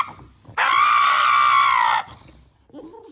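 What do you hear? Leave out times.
Pug screaming in protest at having its nails clipped.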